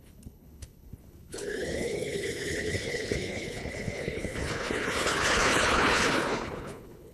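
An anar (flower-pot fountain firework) burning inside a lidded stainless steel canister. A sudden loud hiss with a steady whistling tone starts about one and a half seconds in. About four and a half seconds in it swells into a louder rushing, then fades near the end.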